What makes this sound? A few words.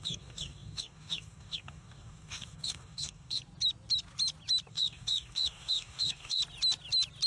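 duckling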